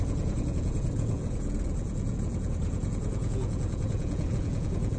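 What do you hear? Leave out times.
Small outboard motor running steadily at low speed, pushing an aluminium dinghy along.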